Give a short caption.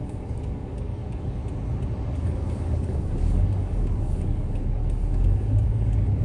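Car driving in town traffic, heard from inside the cabin: a steady low road and engine rumble.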